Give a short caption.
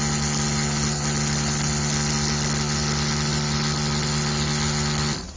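Electric starter motor of an Aprilia SR50 Ditech cranking its 50cc two-stroke engine, which does not fire. It is being turned over to build pressure on a test gauge.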